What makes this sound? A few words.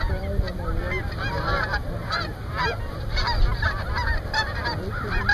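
goose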